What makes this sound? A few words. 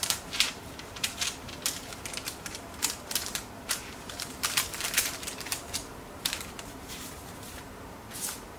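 paper rustling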